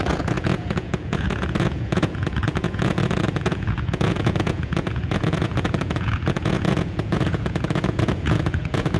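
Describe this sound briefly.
Fireworks finale barrage: aerial shells bursting in a dense, continuous stream of bangs and crackle, with a few short whistling tones.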